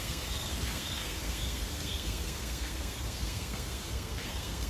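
Birds giving a series of short chirps over a steady outdoor background hiss.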